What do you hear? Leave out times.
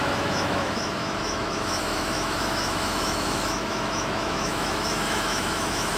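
Hidromek HMK 640 wheel loader's diesel engine working hard as the loader pushes its bucket into a sand pile and backs out with a full load.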